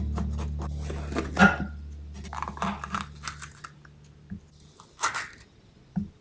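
Chef's knife cutting through a raw green bell pepper with a sharp crunch about one and a half seconds in, followed by crisp cracking and tearing as the pepper flesh is pulled apart by hand and the seed core snapped out.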